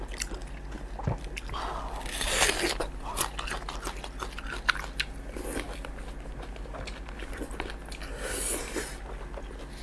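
Close-miked eating: a crunchy bite into a raw red onion, then bites of soft blood sausage being chewed, with scattered sharp clicks and crunches.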